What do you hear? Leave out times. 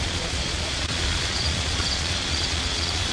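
Pond-side ambience with insects.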